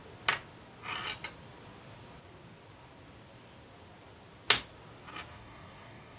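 A metal spoon clinking against small glasses: two sharp clinks about four seconds apart, with a brief softer scrape just after the first and a faint tap after the second.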